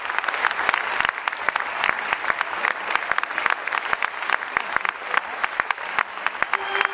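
Theatre audience applauding: dense, irregular hand clapping that keeps up steadily.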